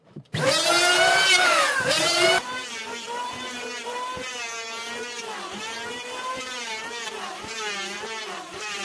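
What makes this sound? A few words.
electric planer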